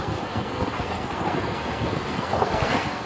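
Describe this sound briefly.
Riding noise on a moving motor scooter.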